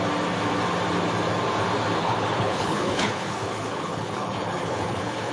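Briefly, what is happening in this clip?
Small rice-hulling mill running steadily as paddy is fed into its hopper.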